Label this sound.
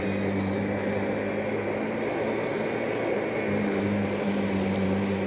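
vacuum cleaner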